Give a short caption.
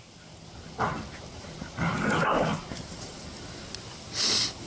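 Dogs barking and yipping in play.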